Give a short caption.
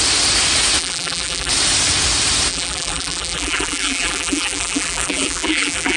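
Chili-and-onion paste with thick soy sauce sizzling in a hot metal wok, an even hiss.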